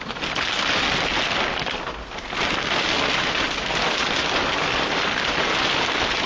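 Crackling rustle of the boat's plastic cover brushing against the camera as it is pushed through underneath.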